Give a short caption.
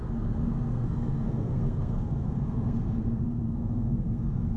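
Audi A3 1.4 TFSI four-cylinder turbo petrol engine heard from inside the cabin on the move, its pitch climbing several times as the car accelerates.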